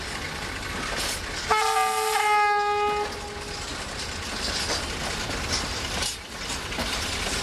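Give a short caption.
Horn of a CFR Class 60 (Electroputere LDE 2100) diesel-electric locomotive sounding a single steady note with its overtones.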